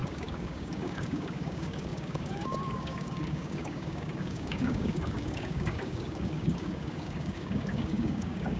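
Water lapping and trickling against the hull of a small boat sitting on a lake, with a steady low rumble of background noise.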